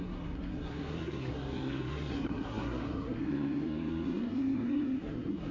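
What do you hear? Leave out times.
A KTM 350 four-stroke single-cylinder dirt bike engine heard from the rider's helmet, revving hard, its pitch rising and falling again and again as the throttle opens and shuts through the dunes.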